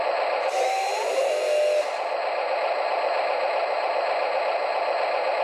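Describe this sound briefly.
Huina RC wheel loader's small electric motors and gears whining as the boom lifts the bucket.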